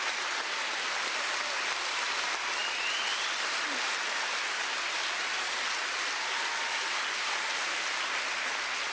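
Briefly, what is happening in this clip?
A large audience applauding steadily and loudly in a long standing ovation.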